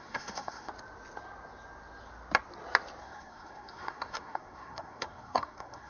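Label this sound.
air intake hose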